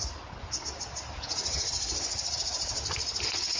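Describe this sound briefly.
Insects trilling in a high, finely pulsed buzz that swells and fades.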